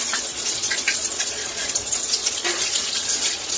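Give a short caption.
Egg-dipped kababs shallow-frying in hot oil on a flat griddle, a steady crackling sizzle, with a metal spatula clicking and scraping on the pan a few times as they are turned.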